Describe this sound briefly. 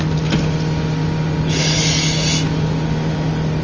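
Firefighter breathing through an SCBA facepiece and regulator.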